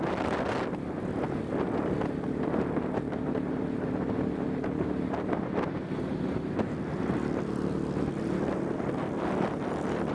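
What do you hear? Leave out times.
Motorcycle riding at steady road speed: engine running under a loud, steady rush of wind on the microphone, with an engine hum that rises out of the noise and fades again several times.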